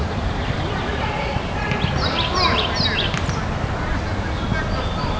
Moscow, Tsaritsino - Evening in the park
Park, Volleyball, Birds
Moscow, Russia, 19 May 2011, 18:15